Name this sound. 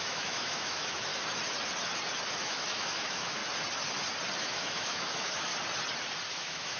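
rain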